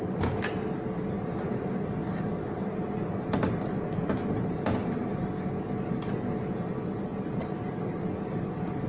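A few sharp clicks and knocks of plastic being handled: the water ionizer's housing is turned over and its pipe fittings touched, with the loudest knock about halfway through. A steady low hum runs underneath.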